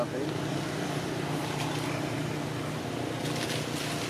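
Indistinct people's voices over a steady low hum, with a short voice-like sound at the very start.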